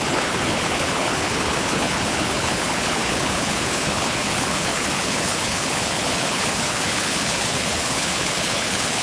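Loud, steady rushing roar of a raging mountain torrent, whitewater pouring with no letup. It cuts in abruptly right at the start.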